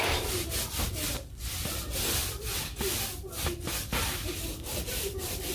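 A pencil scratching along the cut end of a wooden baseboard in many short, faint strokes, marking the profile line to follow for the coping cut.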